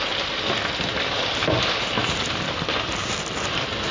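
Clear plastic packaging rustling as it is handled, with a few scattered clicks, the sharpest about halfway through.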